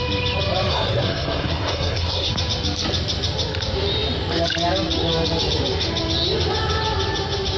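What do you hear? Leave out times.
Insects chirring.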